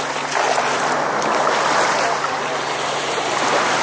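A cast net splashing down onto shallow sea water about half a second in, followed by the steady wash of small, calm waves.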